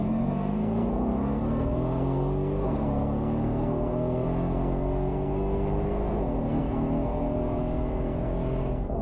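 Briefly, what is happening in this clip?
Mercedes-AMG G63's twin-turbo V8 with a full Quicksilver exhaust, heard from inside the cabin while accelerating hard. The engine note climbs in pitch and falls back at each upshift, over and over.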